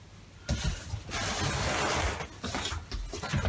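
Cardboard box and packing rustling and rubbing as hands work inside it, loudest about one and a half seconds in, with a couple of soft knocks near the end.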